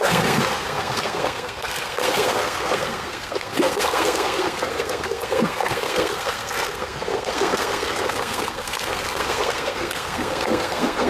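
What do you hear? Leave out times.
Water lapping and trickling, with many small irregular splashes.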